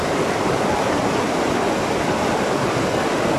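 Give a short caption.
Steady rushing of a small waterfall pouring over boulders in a rocky forest stream.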